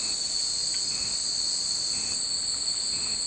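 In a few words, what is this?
cicada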